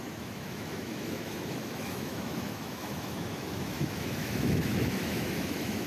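Wind rushing and buffeting the microphone over choppy sea waves washing, with a stronger gust about four and a half seconds in.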